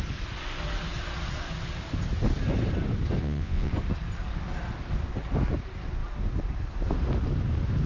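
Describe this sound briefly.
Strong wind buffeting the camera microphone.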